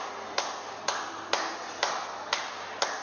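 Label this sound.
hand clapping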